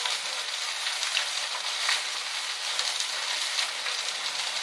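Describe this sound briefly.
Burning wooden smoking shed crackling with a steady hiss and scattered small pops.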